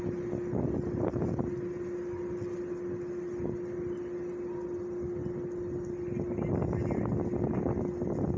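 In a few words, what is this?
machine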